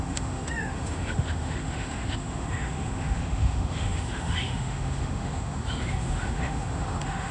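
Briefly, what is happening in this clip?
Open-air sports-field ambience: faint distant voices of players and spectators calling across the pitch, mixed with many short chirping calls scattered throughout, a steady thin high-pitched drone and a low rumble.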